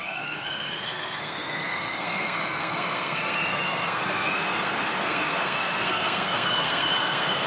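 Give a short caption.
HH-65 Dolphin helicopter's twin turboshaft engines heard from the rear, starting up with a rising whine. They run steadily.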